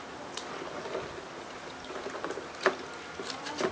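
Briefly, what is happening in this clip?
Small metal carburetor parts and tools being handled: scattered light clicks and taps.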